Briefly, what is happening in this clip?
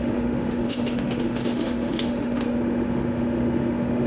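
Crisp fried seafood batter and shells crackling as pieces are pulled apart by hand and chewed.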